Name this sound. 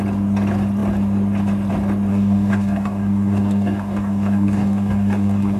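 washing machine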